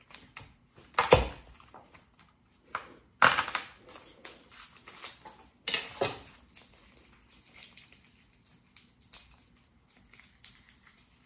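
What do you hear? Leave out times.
Garlic cloves being broken from the bulb and their papery skins peeled by hand: dry crackling and tearing, with a few sharper cracks or knocks.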